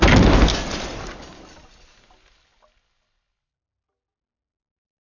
Sound effects > Natural elements and explosions
Giving a little something back. None of the sounds here are themselves explosions. It's clattering dishes, snapping branches, slamming doors, and so on. Combine them all and you get a 100% organic explosion effect.